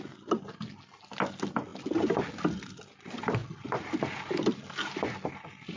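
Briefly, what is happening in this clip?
A wet fishing net being hauled in by hand over the side of a wooden boat: irregular knocks, wet slaps and rustling as the net and water come aboard.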